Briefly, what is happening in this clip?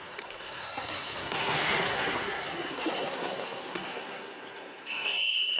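Indoor futsal play echoing in a sports hall: players' shouts, ball kicks and bounces, and shoes squeaking briefly on the wooden floor.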